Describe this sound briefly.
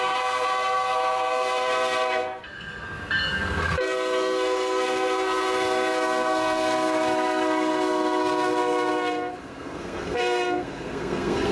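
Diesel freight locomotive's multi-chime air horn sounding long, long, short, long, the standard grade-crossing signal.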